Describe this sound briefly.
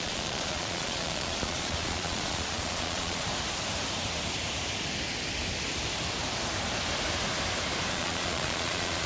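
Waterfall's rushing water, a steady, unbroken hiss.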